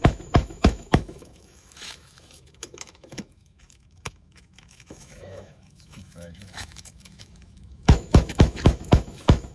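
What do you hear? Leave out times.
Hammer nailing under a lifted asphalt roof shingle.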